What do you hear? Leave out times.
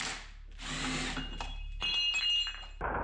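Cordless impact driver working the bolts on a Volkswagen 020 transmission case.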